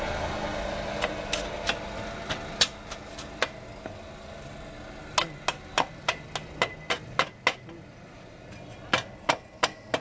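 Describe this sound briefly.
Hammer striking at a motorcycle swingarm pivot, seating the swingarm on its newly fitted metal and fibre bushes.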